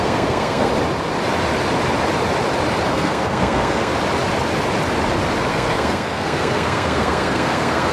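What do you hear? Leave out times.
Fast, shallow river rapids rushing steadily over stones, loud and close.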